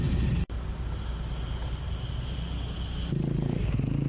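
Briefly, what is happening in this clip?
Motor traffic of a slow road convoy of motorcycle tricycles, trucks and cars, heard from a moving vehicle: steady engine and road rumble.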